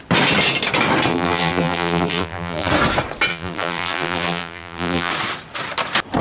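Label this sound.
scrap metal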